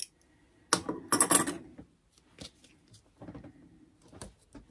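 Double-sided tape being pulled and snipped from its roll with scissors: a few sharp snips and a short crackle about a second in, then faint ticks as the tape and vinyl are handled.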